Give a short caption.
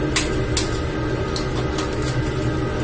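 Several sharp clicks and knocks from a ceramic wall-hung toilet bowl being pushed back onto its wall mounting after a new rubber seal has been fitted.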